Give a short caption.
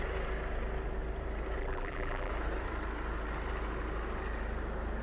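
Steady street traffic noise with a vehicle engine running nearby, a constant low hum under a deep rumble.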